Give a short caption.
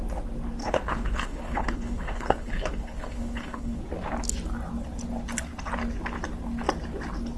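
Close-miked eating: a person biting and chewing soft Spam slices and tofu from kimchi stew, with many short wet mouth clicks and smacks. A faint steady hum runs underneath.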